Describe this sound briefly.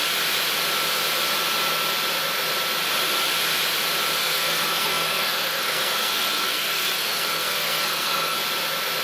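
Dyson V15 Detect cordless stick vacuum running.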